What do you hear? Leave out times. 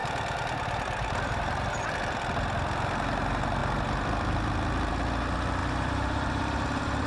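Sidecar motorcycle's flat-twin engine running under way, its pitch rising and falling several times with the throttle, over a steady rushing noise.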